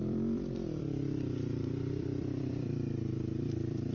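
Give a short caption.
Sport quad (ATV) engine riding under changing throttle, its pitch rising and falling again and again.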